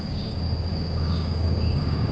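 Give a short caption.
A steady, unbroken high-pitched insect trill, with a few faint clicks from the aluminium angle-grinder gear housing being handled.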